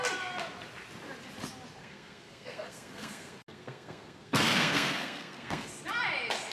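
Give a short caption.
Gymnastics vaulting: a loud bang of feet striking the springboard.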